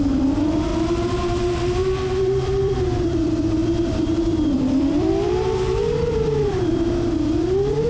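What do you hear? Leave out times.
FPV quadcopter's motors and propellers whining, the pitch rising and falling with the throttle, heard from the quad's own onboard camera.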